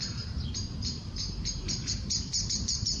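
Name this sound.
bird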